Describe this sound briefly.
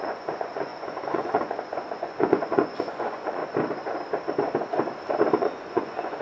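Distant fireworks display.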